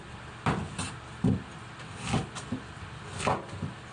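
Kitchen knife cutting peeled potatoes into large chunks on a cutting board: about six irregularly spaced knocks as the blade goes through and meets the board.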